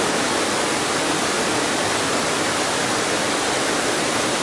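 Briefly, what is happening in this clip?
Creek waterfall pouring over wide rock ledges: a loud, steady rush of falling water that never lets up.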